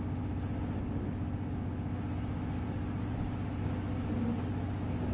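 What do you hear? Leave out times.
Steady low hum of a diesel train's engine running while the train stands.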